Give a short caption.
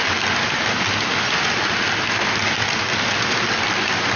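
HO-scale model freight cars rolling along model track: a steady rolling rush of small wheels on rails, laced with fine ticking.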